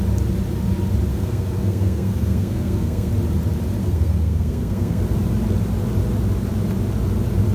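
A steady low hum that does not change, with no distinct knocks or clicks.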